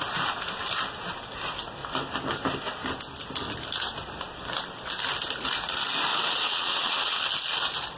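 Small plastic zip bags of diamond-painting resin drills being handled and set down, with light crinkling and scattered small clicks and taps. Near the end the canvas's clear plastic cover film is lifted and crinkles.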